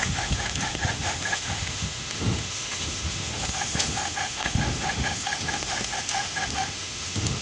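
An animal call: short pitched notes repeated quickly, about six a second, in two runs of a few seconds with a pause of about two seconds between them, over a low background rumble.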